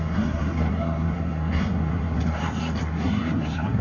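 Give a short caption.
Steady low rumble of a car's engine and tyres heard from inside the moving car as it drives through a road tunnel, with faint voices over it.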